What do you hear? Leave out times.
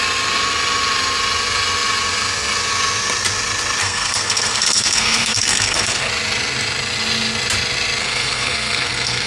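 K'nex ball machine running.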